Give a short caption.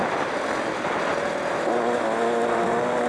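Dirt bike engines, the rider's own Honda CR125 two-stroke and a Yamaha YZ450F riding close by, revving on a trail ride, their pitch rising and falling repeatedly with throttle and gear changes. A steady rush of wind noise lies under the engines on the helmet camera.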